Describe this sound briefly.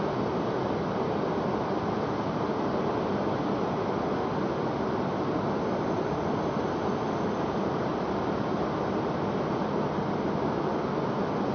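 Steady low running noise of a train at a station platform.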